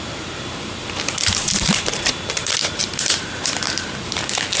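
Plastic card-sleeve packaging being handled, crinkling in irregular bursts of sharp crackles that start about a second in.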